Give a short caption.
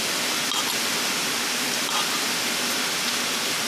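Steady rush of running stream water.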